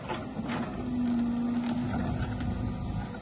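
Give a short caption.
CAT hydraulic excavator working as its bucket digs down into gravel: the diesel engine runs steadily under load.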